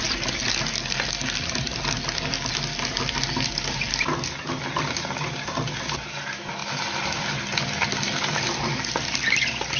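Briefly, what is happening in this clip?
Meat grinder running with a steady hum while its auger crunches and crackles through brittle pieces, grinding them to crumbs.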